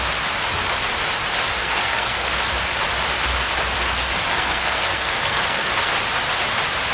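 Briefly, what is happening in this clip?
Steady, even hiss of background noise with no distinct event in it; the soldering itself makes no sound that can be picked out.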